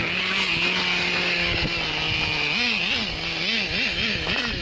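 Small nitro engine of a Traxxas T-Maxx RC monster truck running at a steady high pitch, then revving up and down in quick pulses, about five over the last two seconds, as the throttle is worked.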